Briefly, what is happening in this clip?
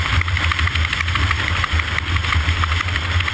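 An engine running steadily: a constant low hum with a fast, even rattle above it.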